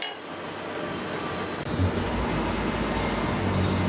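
Gas stove burner flame running just after being lit with a spark lighter, a steady rushing hiss under an empty kadai that grows a little louder with a low hum about two seconds in.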